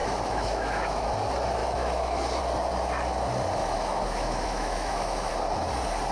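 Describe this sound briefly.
Electric pressure washer running, its jet spraying a motorcycle's drive chain and rear sprocket to blast off grime: a steady spray hiss over the washer motor's hum, which shifts in pitch a few times.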